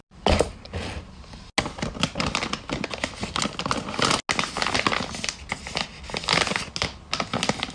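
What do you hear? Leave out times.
Paper crinkling, rustling and tearing as a handmade paper blind bag and its paper inserts are handled and opened, with scattered small clicks and taps.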